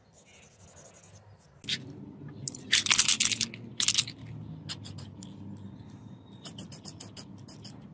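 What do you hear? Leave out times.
Sandpaper scratching against a wooden sword-grip piece.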